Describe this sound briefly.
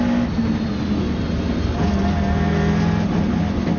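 Competition car's engine at full effort, heard from inside the cabin.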